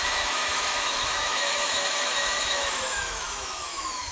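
Electric tilt-head stand mixer whisking two eggs at top speed: a steady high motor whine that winds down in pitch from about three seconds in as the mixer is switched off.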